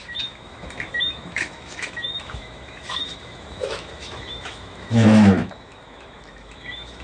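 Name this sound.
chirping animal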